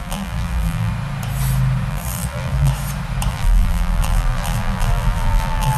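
Chalk writing on a blackboard: light taps and short scratchy strokes of the chalk, over a low steady hum.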